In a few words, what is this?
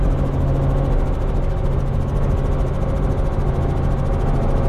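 helicopter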